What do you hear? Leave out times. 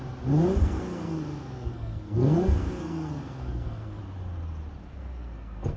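Mercedes-Benz W211 E320 exhaust fitted with an E55 AMG cat-back system (resonator and mufflers), heard at the tailpipes. The engine idles steadily.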